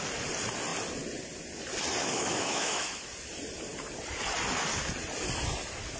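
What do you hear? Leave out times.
Rough sea waves washing in and breaking, stirred up by storm weather, with wind buffeting the microphone.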